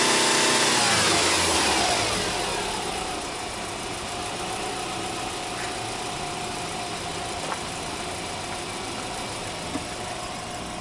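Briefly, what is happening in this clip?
Subaru Impreza 15S's 1.5-litre flat-four engine idling steadily.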